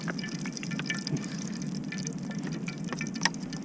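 Cooking oil poured from a plastic bottle into a frying pan, trickling, with scattered small clicks over a steady low background rumble.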